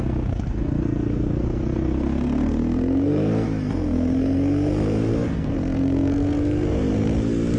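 Husqvarna SM 610 supermoto's single-cylinder four-stroke engine heard from on board under load, revs climbing through the gears: the pitch rises, drops sharply at gear changes about three and a half and five seconds in, climbs again, then falls away near the end as the throttle eases.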